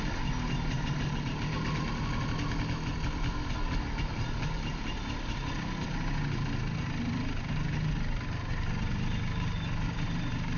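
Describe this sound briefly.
1988 MZ ETZ 250's single-cylinder two-stroke engine running while riding.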